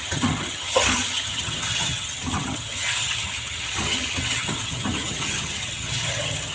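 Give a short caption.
Chicken pieces and garlic-ginger paste sizzling in ghee in a non-stick wok as they are stirred and turned with a slotted spatula, with scrapes and taps of the spatula on the pan now and then.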